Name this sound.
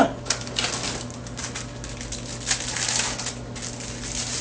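cough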